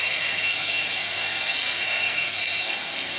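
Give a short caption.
Rolls-Royce RB211 engines of a Boeing 747-400 freighter at taxi power.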